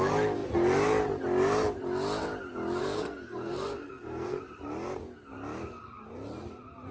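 Car doing donuts, its tyres squealing in a wavering tone that keeps rising and falling about twice a second. It is loudest at first and eases off midway before swelling again near the end.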